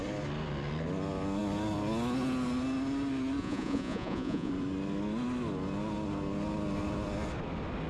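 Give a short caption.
Off-road racing engines running and revving, their pitch rising and falling, over a steady noisy rush.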